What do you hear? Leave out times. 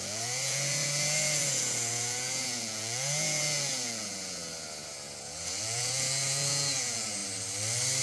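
Jonsered CS2234S two-stroke chainsaw revving up and dropping back again and again as it cuts spruce branches.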